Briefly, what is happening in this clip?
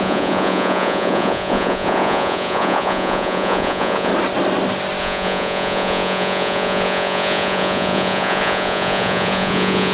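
Pressure washer running: a steady motor hum under the hiss of the high-pressure water jet spraying onto the mud-caked car body. The hum shifts in pitch a couple of times.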